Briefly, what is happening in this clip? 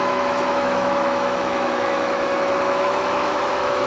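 Changlin 957H wheel loader's diesel engine running steadily, with a steady whine held over the engine note.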